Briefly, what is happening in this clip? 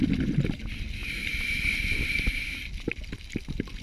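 Scuba diver breathing through a regulator underwater.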